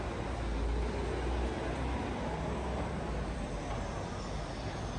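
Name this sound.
vehicle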